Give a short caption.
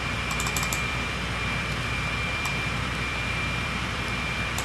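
A few faint clicks of a computer mouse and keyboard.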